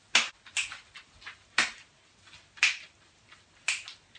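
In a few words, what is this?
hands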